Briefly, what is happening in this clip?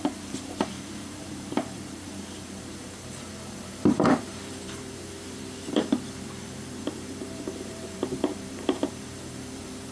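Fused plastic bead pieces clicking and knocking against each other as they are handled and fitted together. A dozen or so short, sharp clicks come at irregular intervals over a faint steady hum.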